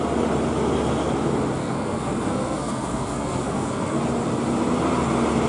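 Heavy dump truck's diesel engine pulling hard uphill, a steady drone mixed with traffic noise, its pitch rising slightly near the end.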